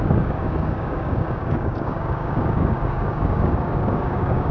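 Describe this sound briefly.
Wind buffeting the microphone on a moving motorcycle, mixed with road and engine noise.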